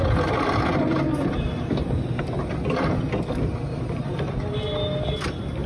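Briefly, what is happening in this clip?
Forklift working.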